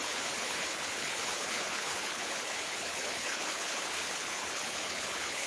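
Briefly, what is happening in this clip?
A steady, even rushing hiss that does not change, like static or falling water.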